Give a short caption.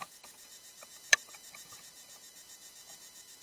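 A single rifle shot.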